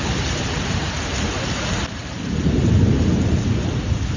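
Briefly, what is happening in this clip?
Floodwater rushing along a street in heavy rain.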